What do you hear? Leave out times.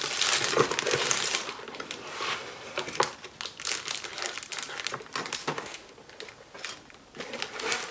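A cardboard LEGO box being opened and its contents handled by hand: continuous crinkling and rustling of plastic parts bags and paper, with a few sharp clicks and taps.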